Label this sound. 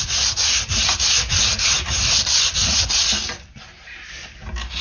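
sandpaper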